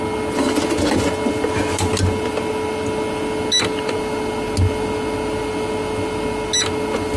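Small clicks and taps, about half a dozen spread out, as a short length of wire and tools are handled on a workbench. A faint steady hum runs underneath.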